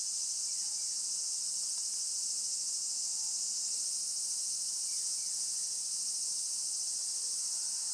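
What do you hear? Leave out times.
A steady, high-pitched chorus of insects, with faint bird calls now and then.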